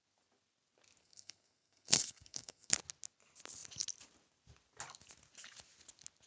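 Handling noise close to the microphone: after a couple of seconds of near silence, a string of sharp clicks and soft rustling, the loudest click about two seconds in.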